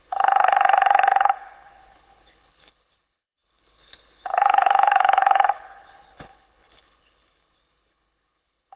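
Hairy woodpecker drumming on a tree. There are two rapid rolls of taps, each a little over a second long and about three seconds apart, then a fainter third roll starts near the end. Faint high bird calls sit in the background.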